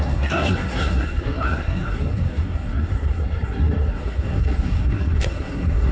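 Slow-moving Norfolk Southern freight train, its coil-steel cars and flatcars rolling past: a steady low rumble with wheel and rail noise, and one sharp click about five and a half seconds in.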